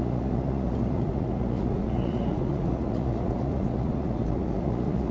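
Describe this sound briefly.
Steady drone of airflow and engines heard inside the cabin of an Airbus A340-300 in flight, with a few faint clicks.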